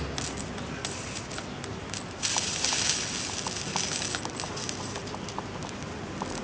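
Solder flux sizzling and crackling as solder wire is fed onto a hot soldering iron tip pressed against a steel washer. A hiss swells about two and a half seconds in, with scattered small crackles after it.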